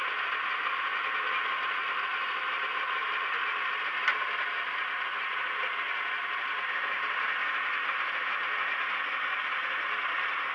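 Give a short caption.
Kenwood stand mixer's motor running steadily as it mixes and kneads bread dough in its steel bowl.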